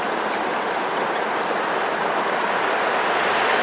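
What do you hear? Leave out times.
Wind rushing through conifer trees in a windstorm.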